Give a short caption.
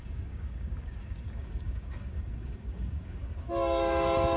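Diesel freight locomotive horn sounding for the grade crossing.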